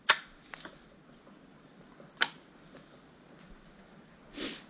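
A few sharp snaps of twigs being broken off a green branch by hand, the loudest about two and a half seconds in, with a soft rustle near the end.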